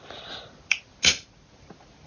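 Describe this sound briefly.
LEGO plastic pieces clicking and knocking as the vending machine is worked.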